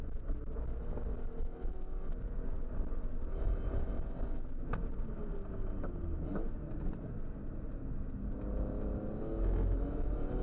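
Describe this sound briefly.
Race car engine heard from inside the cabin under a heavy, steady rumble. Its pitch climbs and falls off again several times as the car accelerates and slows through the corners.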